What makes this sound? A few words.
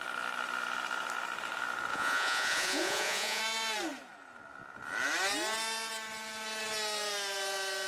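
model airplane engine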